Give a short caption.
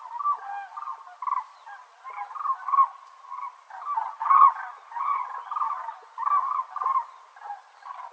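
A flock of cranes calling: many short, overlapping calls follow one another without a break.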